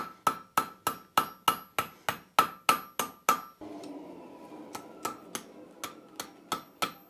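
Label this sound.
hammer on anvil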